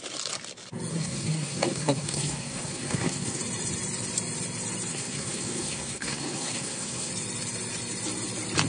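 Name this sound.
water tap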